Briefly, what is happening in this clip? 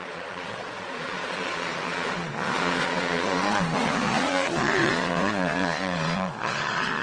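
Dirt-bike engine revving hard as the bike rides up close and past, its pitch rising and falling with the throttle.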